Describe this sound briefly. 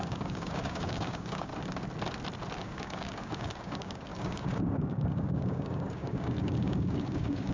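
Thunderstorm.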